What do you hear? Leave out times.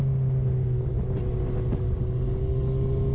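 Suzuki GSX-R750's inline-four engine running under way, its note climbing and dropping back several times as the throttle is worked through the bends, over steady wind rush.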